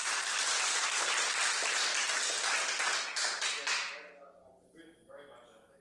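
Audience applauding, loud and steady at first, then dying away with a few last scattered claps about three and a half seconds in.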